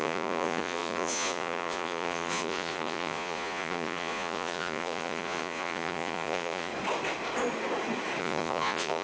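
Running noise at the gangway between two coupled KiHa 28 and KiHa 52 diesel railcars in motion: a steady loud rumble of wheels on rail, broken by a few sharp metallic clanks and rattles from the steel gangway plates shifting against each other.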